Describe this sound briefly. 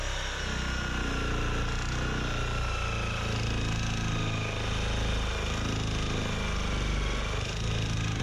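Chicago Electric reciprocating saw running under load, its blade cutting through a nailed wooden pallet board.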